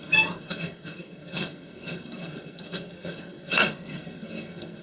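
Steel spoon stirring and scraping dry powdered biscuit mix in a plate: faint, scratchy rubbing with one sharper clink of the spoon against the plate a little under four seconds in.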